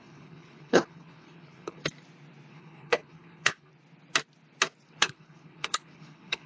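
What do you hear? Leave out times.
Irregular sharp clicks and light knocks, about fifteen in all, from craft supplies being handled and set down on a tabletop cutting mat, over a faint steady hum.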